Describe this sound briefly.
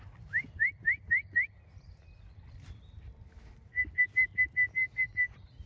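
A person whistling to call a flock of ewes in: five quick rising whistle notes.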